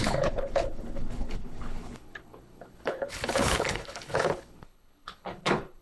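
A loud rumbling noise that stops abruptly, followed by rustling and a few sharp clicks of a lidded trash can being handled.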